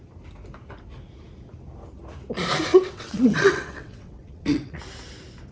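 Several women laughing out loud in a burst of about a second and a half, starting about two and a half seconds in, with a shorter laugh about a second later.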